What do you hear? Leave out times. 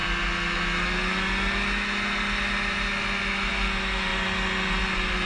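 Rotax engine and propeller of a powered parachute running steadily in flight.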